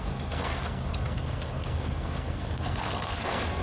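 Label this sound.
packing machine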